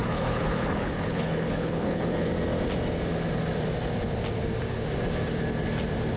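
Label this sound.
UTV engine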